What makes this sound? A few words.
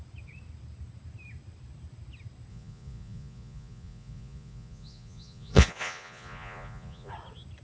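rifle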